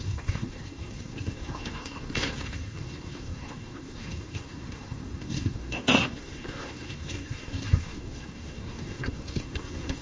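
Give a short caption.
Small plastic toy kitchen utensils handled and set down.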